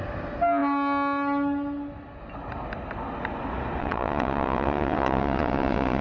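An Indian Railways WAP-7 electric locomotive sounds its horn in one long blast of about a second and a half. The train then runs past, its wheels clacking over rail joints.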